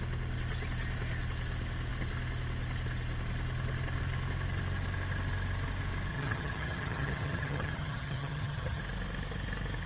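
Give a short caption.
Cessna 172P's four-cylinder Lycoming engine and propeller running at low taxi power, heard from inside the cockpit as a steady drone.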